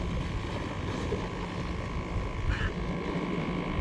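A steady drone of a distant motor over a low rumble of wind and surf.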